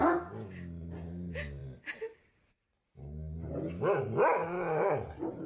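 Dogs play-fighting: long, low growling with sharp barks mixed in, in two spells broken by a short silence about halfway through.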